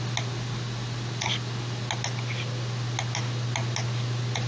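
Computer mouse clicking: about nine faint, sharp clicks, several in quick pairs, over a steady low electrical hum.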